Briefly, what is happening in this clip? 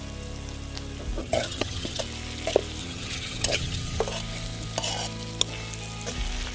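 Brinjal curry sizzling in a wide metal pan while a metal spatula stirs it, scraping and clicking against the pan again and again.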